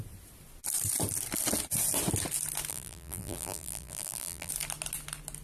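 Thin clear plastic bag crinkling and crackling as hands handle and turn it. A few soft knocks come first, and the dense crinkling starts about half a second in.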